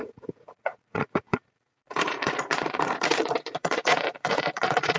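A hockey puck dropping down a pegged Plinko board, clattering against the pegs: a few scattered clicks at first, then a rapid run of clicks from about two seconds in as it bounces down toward the bottom slots.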